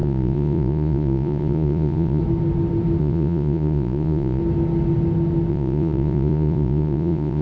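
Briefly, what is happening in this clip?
Steady cabin drone inside an Airbus A320 on the ground, its engines at idle, with a constant low two-tone hum.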